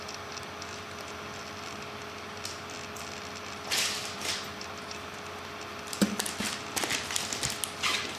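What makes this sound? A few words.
plastic packaging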